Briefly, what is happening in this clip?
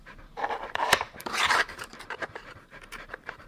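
A Samoyed panting, with a few sharp clicks as the hard plastic sliders and flaps of a dog treat puzzle are moved.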